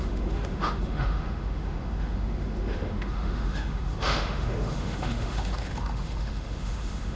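Geese honking a few times over a steady low rumble, with a short burst of noise just before four and a half seconds in.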